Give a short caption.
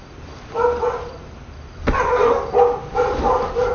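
A dog barking.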